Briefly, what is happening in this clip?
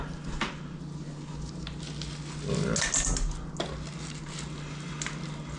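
Kitchen utensil and dish noises as cooked vegetables are tipped and scraped into a mixing bowl.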